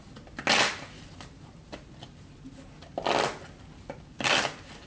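A tarot deck being shuffled by hand: four short bursts of cards rustling against each other, with a longer pause between the second and third.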